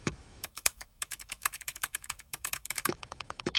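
Sharp clicking. After a single knock, a fast, even run of about ten clicks a second starts about half a second in, and near the end heavier knocks join it about every half second.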